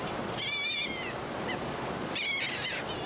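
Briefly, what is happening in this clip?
A flock of seagulls calling overhead: many short, wavering cries, often overlapping, repeated all through, over a steady background rush.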